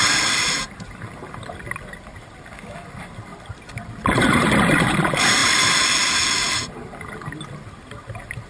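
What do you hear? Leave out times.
Scuba diver breathing through a regulator.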